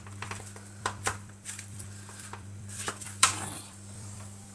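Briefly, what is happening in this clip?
Peeled potatoes being cut into chunks with a knife and set down in a metal roasting tray: scattered light knocks and clicks.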